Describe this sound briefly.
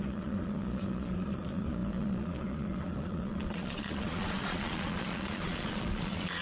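A steady low mechanical hum, like an idling engine, with scattered faint crackles.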